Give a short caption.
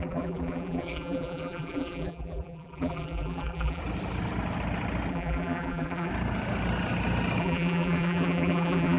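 Small diesel tractor engine running steadily under field work.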